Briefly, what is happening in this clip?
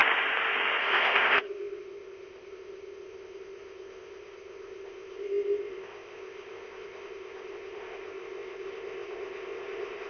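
KC-135 intercom audio.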